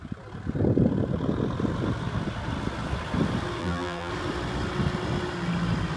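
Tractor diesel engines running steadily while a Kubota tractor is stuck in deep paddy mud, with low buffeting gusts about half a second in.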